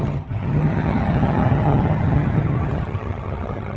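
Street traffic noise: a passing vehicle, its sound swelling about a second in and fading away again.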